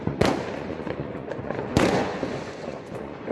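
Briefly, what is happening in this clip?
New Year's Eve fireworks and firecrackers going off all over a city at once.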